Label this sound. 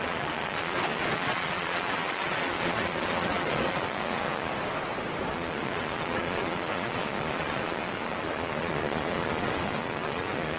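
ocean waves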